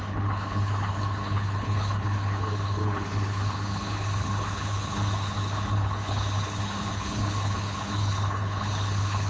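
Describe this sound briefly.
Wood lathe running steadily, a low hum with a thin higher whine, while a turning tool scrapes and cuts the spinning wood.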